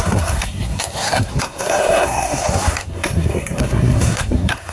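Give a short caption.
Skateboard wheels rolling on concrete, with sharp clacks of boards popping and landing and trucks scraping on a metal rail and ramp coping. The sound changes abruptly several times as short clips are cut together.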